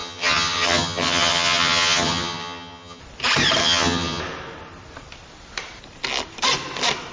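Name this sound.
power drill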